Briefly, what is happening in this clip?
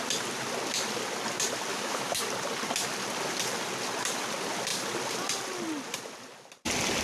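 Shallow rocky stream running over stones.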